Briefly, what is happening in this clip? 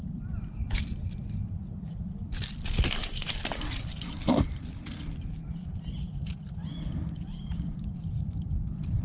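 Close handling noise: irregular rustles, crunches and clicks.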